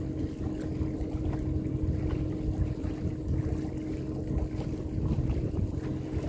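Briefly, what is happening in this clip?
A boat's motor running steadily with an even hum, with wind buffeting the microphone.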